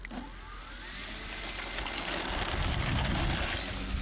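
Radio-controlled P-51D Mustang model airplane throttling up for takeoff from grass: the whine of its motor and propeller rises and gets louder as it rolls away. There is a sharp click just after the start, and wind rumbles on the microphone, growing toward the end.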